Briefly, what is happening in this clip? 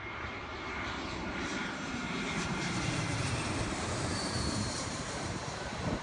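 Jetstar Airbus A320-family airliner on final approach with landing gear down, passing low overhead.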